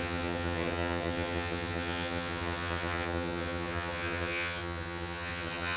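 Steady rushing noise of a large oil-field fire being fought with a water hose, with a faint steady hum underneath.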